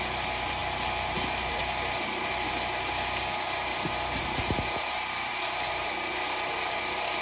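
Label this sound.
motor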